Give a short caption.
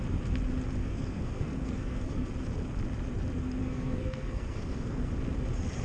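Wind buffeting the camera microphone and tyre rumble as a mountain bike rolls downhill on a rough village lane, with a few faint clicks and rattles.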